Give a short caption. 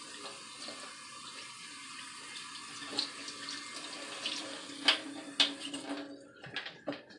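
Water running from a kitchen faucet and splashing onto a fabric baseball cap held in a stainless steel sink as the cap is wetted.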